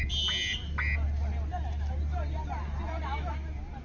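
A referee's whistle gives several short blasts in the first second, one of them higher and longer, over crowd chatter and a steady low hum.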